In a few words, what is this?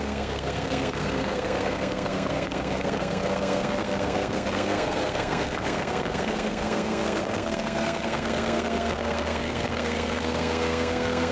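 race car engine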